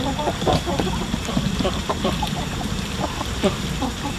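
Free-range hens clucking, with many short, overlapping clucks and calls throughout.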